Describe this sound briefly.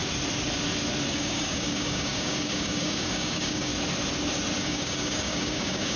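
Steady industrial background drone with a low hum.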